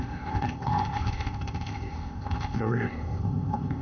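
Light clicks and taps as a soft chocolate chip cookie is picked up off a plate by hand, with a brief murmur from the eater about three seconds in.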